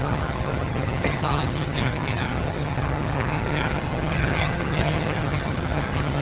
Gongming St., New Taipei City - walking in the Street
Walking through the mall during holidays, Tourists from all over, Binaural recordings, Zoom H6+ Soundman OKM II